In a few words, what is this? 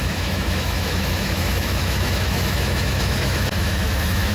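tractor engine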